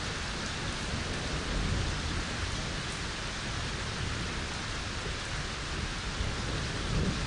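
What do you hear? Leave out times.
Thunderstorm.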